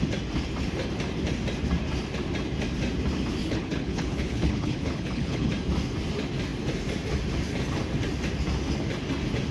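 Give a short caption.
Freight train of railway tank cars rolling past at speed, the wheels running steadily over the rails without a break.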